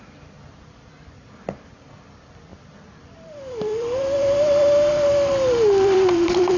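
A cat's long, drawn-out angry yowl, starting about halfway through and lasting about four seconds. It wavers, then sinks lower in pitch and breaks off, with a few sharp clicks near the end.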